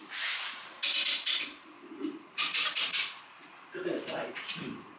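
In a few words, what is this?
ratchet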